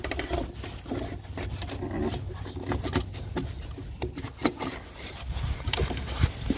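Irregular small knocks, clicks and rubbing as a new rubber coolant hose with plastic end fittings is worked by hand down between the radiator and the engine.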